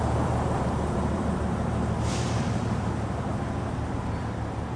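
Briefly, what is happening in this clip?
Andrew Barclay 0-4-0 diesel shunter's engine running steadily as it moves two goods wagons slowly past at close range, growing louder as it draws near.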